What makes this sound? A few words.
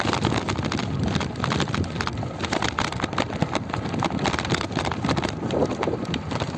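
gravel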